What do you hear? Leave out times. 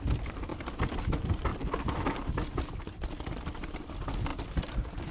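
Mountain bike riding fast down rough forest singletrack: wind rushing over the microphone, tyres running on dirt and snow, and the chain and frame rattling and knocking over bumps.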